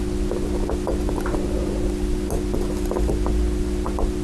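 Small, faint clicks and taps of steel tweezers and a pegwood stick working at the yoke spring of a Bulova Accutron 218 tuning-fork watch movement, with one sharper click about two and a half seconds in, over a steady faint hum.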